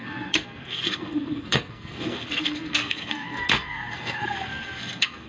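A long metal digging blade chopping into stony soil and roots at the base of a moringa stump, about six sharp strikes at an uneven pace, roughly one a second, as the stump is dug out for uprooting.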